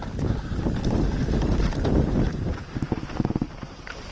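Mountain bike descending a rough dirt trail at speed: tyres rumbling over the ground with the bike clattering and knocking, and wind buffeting the microphone. The knocks come thick and fast near the end.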